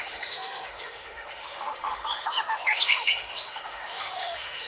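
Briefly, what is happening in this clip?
Many birds chirping and calling over one another in a busy chorus of short trills and whistles.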